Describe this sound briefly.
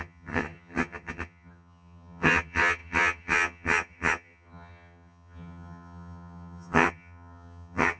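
Mallard duck call blown by a hunter to work incoming mallards.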